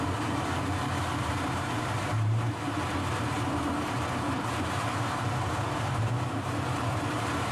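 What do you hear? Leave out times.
Excavator-mounted hydraulic wheel saw with a segmented cutting disc grinding a cut into a quarry's rock floor, a steady gritty grinding over the running excavator.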